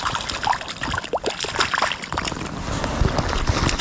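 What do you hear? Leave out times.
Irregular water splashing and sloshing from a hooked trout thrashing at the surface while it is played on light tackle, with many sharp little splashes and clicks.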